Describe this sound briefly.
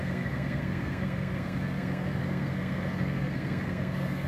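Diesel engine of a Mercedes-Benz truck-mounted concrete pump running steadily.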